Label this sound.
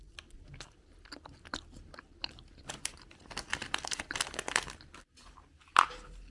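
plastic wrapper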